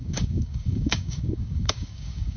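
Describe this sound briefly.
A blade chopping into the woody stems of a bush.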